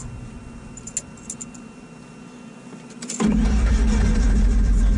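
A few light clicks, then about three and a half seconds in the light aircraft's four-cylinder Lycoming piston engine is cranked and suddenly catches, running loudly and steadily. It is a cold start, on a fourth attempt after several failed ones.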